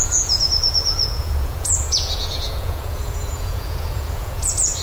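Songbirds singing: a quick trill of about eight high notes near the start, then short high calls about two seconds in and again near the end, over a steady low rumble.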